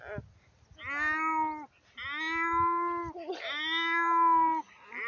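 A boy imitating a cat with his voice: three long, drawn-out meows in a row.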